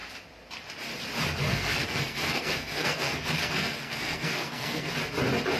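Hand scrubbing the stainless-steel side panel of a gas cooker: uneven back-and-forth rubbing strokes against the metal, starting about a second in.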